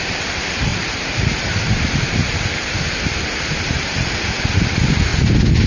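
Steady hiss of rushing water from a stream and small waterfall. From about four and a half seconds in, wind buffets the microphone in low, uneven gusts.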